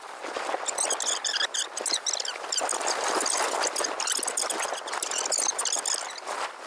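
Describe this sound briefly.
Leafy tree branches rustling and crackling as they are pruned with loppers and pulled away.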